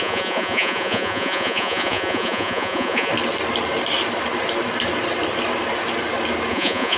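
Tuna steaks sizzling in hot oil in a frying pan: a steady hiss broken by scattered crackling pops.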